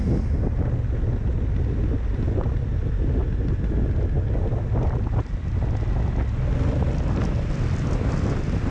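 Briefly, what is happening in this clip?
Wind buffeting the microphone of a camera on a Honda Africa Twin riding a gravel road, as a steady low rumble, with the motorcycle's engine running underneath.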